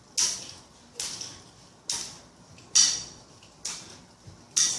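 A heavy jump rope with a hose-like plastic cord slapping the hard floor on each turn while someone skips: six sharp slaps, evenly spaced a little under a second apart.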